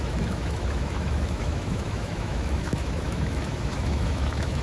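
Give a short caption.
Steady rain falling on a wet, flooded road.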